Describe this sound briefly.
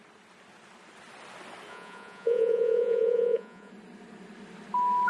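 Telephone tones.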